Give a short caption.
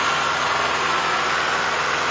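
Kubota M5140 tractor's diesel engine running steadily under load, heard from the operator's seat as it pulls a box blade through dirt, with a higher whine that wavers slightly in pitch.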